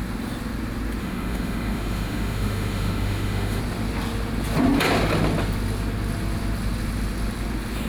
Taipei city, Taiwan - Road construction
13 November 2012, ~11:00